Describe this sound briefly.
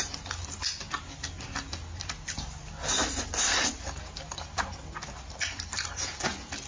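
Close-miked mukbang eating: wet chewing of soft vegetables in chili oil, with mouth clicks and several longer slurps as pieces are sucked in from chopsticks.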